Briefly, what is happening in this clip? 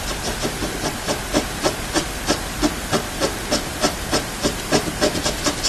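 Black ink pen scratching across paper in many short, quick strokes as a figure is inked, with a few sharper taps of the pen tip.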